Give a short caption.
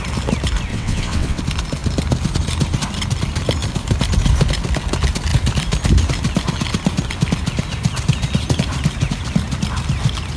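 Shod hooves of a two-year-old bay single-footing filly in keg shoes striking a dirt track in a quick, even four-beat run of footfalls.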